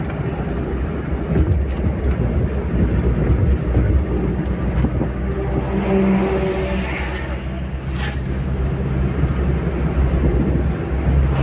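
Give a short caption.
Steady road and engine noise inside a car's cabin cruising at highway speed, a constant low rumble of tyres and engine.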